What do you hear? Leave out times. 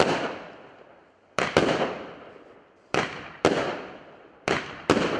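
A 16-shot firework cake of 0.8-inch tubes firing shot after shot.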